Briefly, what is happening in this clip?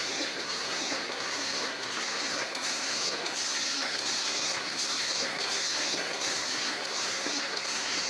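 Ryobi 520 sheetfed offset printing press running.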